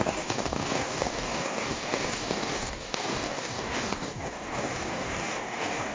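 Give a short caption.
Ground firework fountain (volcano) burning, a steady hiss of spraying sparks with many fast little crackles through it.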